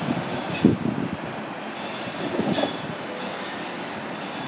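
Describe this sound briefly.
ÖBB double-deck passenger train pulling away on a curving track, its wheels squealing in thin, high tones that come and go over a steady rolling rumble. A few sharp knocks come from the wheels.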